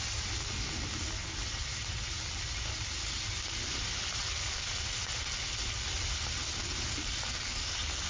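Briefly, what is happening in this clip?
Beef skirt and striploin slices sizzling steadily in hot oil in a cast-iron skillet, with faint crackles of spattering fat.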